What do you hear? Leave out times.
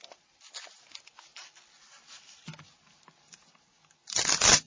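Small clicks and scratches from a screwdriver and hands working on a mobile phone's plastic casing.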